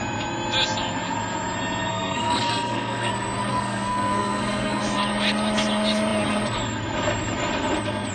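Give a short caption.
Onboard sound inside a 2001 Ford Focus WRC rally car at speed on a wet gravel stage: its turbocharged four-cylinder engine pulls hard under a dense wash of tyre and gravel noise.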